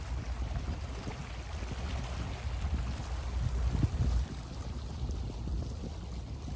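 Wind buffeting the microphone over a steady wash of water noise, with a heavy, gusty low rumble, as the camera moves across open harbour water from a boat.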